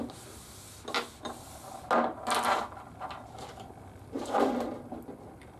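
Handling noise from small aluminium brackets fitted with roller bearings being moved and set down on a tabletop: a handful of rubs, scrapes and knocks, the sharpest about two seconds in.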